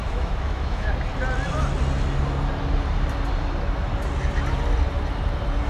Berlin, Gleisdreieck, Westpark
Gleisdreieck Berlin, the area is under massive reorganisation, from an industrial wasteland to a recreation area.
saturday ambience, recording the air (and testing new mics)